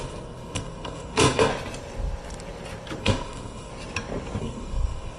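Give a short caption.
Clicks and light metallic rattles from hands handling the sheet-metal daughter-card cage and the plastic memory-module latch inside a Dell PowerEdge 2850 server. They come in irregular clusters.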